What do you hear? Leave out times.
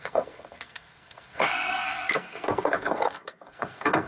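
Hand socket ratchet clicking in short uneven bursts as nuts are tightened on steel brackets.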